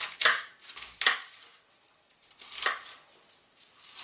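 Kitchen knife cutting a cabbage head into pieces on a plastic cutting board: four separate cuts, the first two close together, then one about a second in and the last near three seconds.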